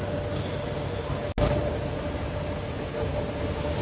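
Steady foundry machinery noise: a low rumble under a hiss with a faint hum, broken by a momentary dropout about one and a half seconds in.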